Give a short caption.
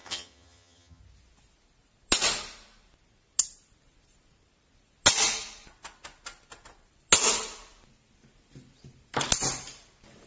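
Rectangular neodymium block magnets snapping together and onto a steel sheet.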